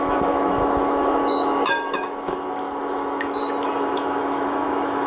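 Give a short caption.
Steady electrical hum of an induction cooktop heating an enamelled cast-iron Dutch oven. A nylon slotted spoon scrapes and clicks against the pot.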